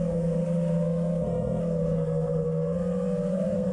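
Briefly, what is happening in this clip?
Small multirotor drone's electric motors whining steadily in flight.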